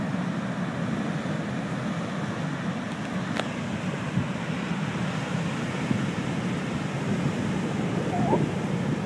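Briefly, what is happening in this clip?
Steady rushing of surf breaking on a sandy beach, mixed with wind buffeting the microphone.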